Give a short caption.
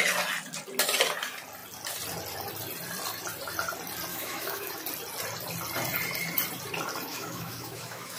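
Metal spoon clinking and scraping against a metal cooking pot as thick potato curry is stirred, with wet sounds from the gravy. The knocks come irregularly.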